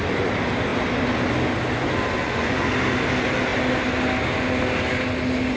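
Freight train passing close by: the last ALCO diesel locomotive works past, then loaded coal hopper cars roll by on the rails with a steady rumble. A faint low hum runs under it from about a second in.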